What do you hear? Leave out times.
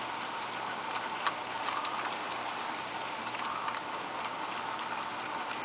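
Model railroad freight cars rolling past: a steady rolling hiss of small metal wheels on the track, with irregular light clicks and a few sharper clicks.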